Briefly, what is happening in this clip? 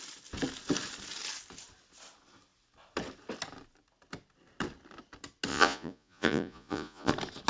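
Cardboard mini-helmet box and the clear plastic display case inside it being handled: irregular rustling, scraping and small knocks throughout.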